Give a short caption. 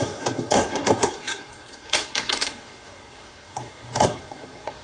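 Hand rivet gun setting 4 mm aluminium pop rivets: sharp metallic clicks and snaps.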